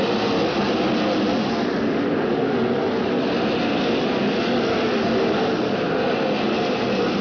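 A pack of winged sprint cars racing on a dirt oval, several V8 engines running hard at once in a dense, steady drone whose pitches waver up and down as the cars go through the turns.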